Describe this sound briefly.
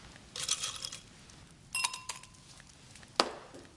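Cut-glass decanters and a glass clinking and knocking in a tantalus decanter stand as its locking bar is lifted and a decanter handled.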